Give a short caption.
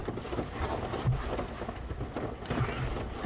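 Heavy rain falling on a van's roof and windscreen, heard from inside the van as a steady patter.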